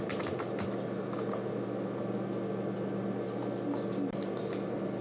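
Computer keyboard keystrokes: a quick run of about half a dozen clicks in the first second and a half, then a few more near the end, over a steady low hum.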